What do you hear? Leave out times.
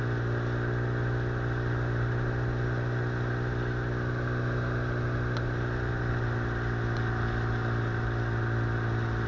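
Outboard motor on an inflatable boat running at a steady speed under way, a constant even engine hum that does not change.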